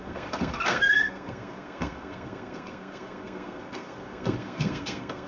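A wooden door squeaking as it is opened, one short rising squeal about a second in, followed by a few light knocks.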